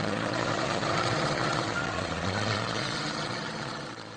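Tatra 805 off-road truck's engine pulling under load as the truck crawls across a steep slope, its revs dipping and rising. Near the end the revs drop and the sound fades.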